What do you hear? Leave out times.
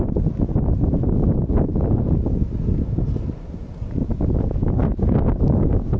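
Strong wind buffeting the microphone in gusts.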